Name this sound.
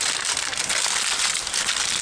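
aluminium foil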